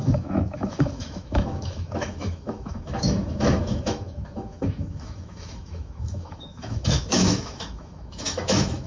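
Irregular footsteps and small knocks and clatters of a person moving about the room, with two louder rattling clatters about 7 and 8.5 seconds in.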